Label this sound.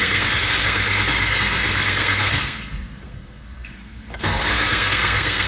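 car starter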